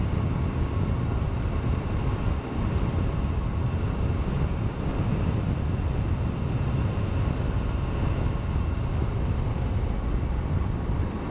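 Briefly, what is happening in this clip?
Yamaha YZF-R6S sport bike's inline-four engine running steadily under way, largely buried in heavy wind rush on the microphone.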